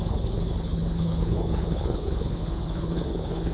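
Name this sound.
cicada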